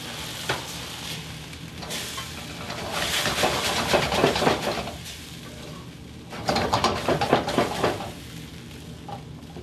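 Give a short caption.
Eggplant and peppers sizzling in sauce in a hot wok, stirred and tossed with a spatula in several surges.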